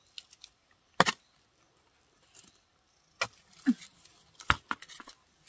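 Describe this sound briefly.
Machete blade chopping and scraping into soil and roots, with crunching and tearing as plants are pulled out by the roots: irregular strikes and scrapes, a few of them sharper and louder.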